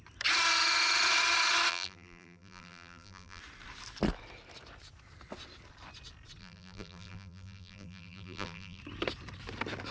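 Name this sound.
electric motor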